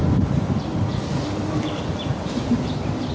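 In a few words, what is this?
ambience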